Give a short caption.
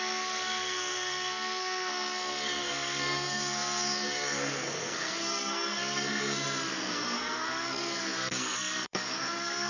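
Dual-action sander running steadily while wet-sanding fresh clear coat on a painted door.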